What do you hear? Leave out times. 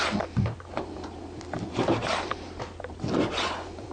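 Knife work on a wooden board: irregular rubbing and scraping strokes.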